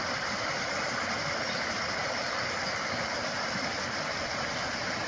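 Steady rushing of a stream tumbling over a series of small cascades, an even water noise that holds at one level.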